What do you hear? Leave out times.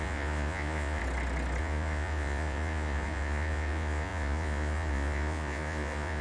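An engine running steadily, with a low hum that swells and eases a few times.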